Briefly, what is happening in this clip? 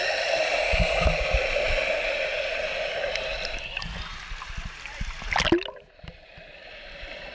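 Churning, bubbling pool water heard underwater, a muffled rush and gurgle.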